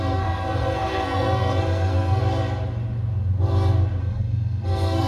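Diesel locomotive air horn on a BNSF ES44C4 sounding the grade-crossing signal: a long chord-like blast, a short one about three seconds in, then another long blast starting near the end. A steady low rumble from the approaching train underlies it.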